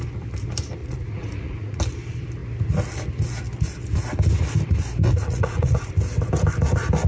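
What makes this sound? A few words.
paper rubbing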